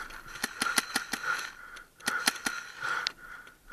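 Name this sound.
breathing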